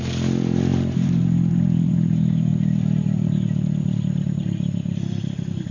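A motor engine running steadily with a low hum, growing fainter over the last few seconds as it moves off.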